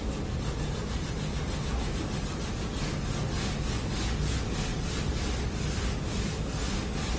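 Steel wool pad scrubbing a stripped wooden countertop with the grain, a faint back-and-forth rubbing of about three strokes a second. It is lifting the softened, pasty varnish-stripper residue from the wood.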